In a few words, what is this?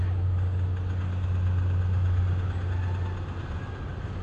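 diesel locomotive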